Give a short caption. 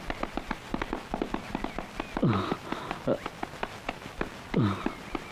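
Film soundtrack of a horse chase: rapid, irregular clicking like hoofbeats and running feet.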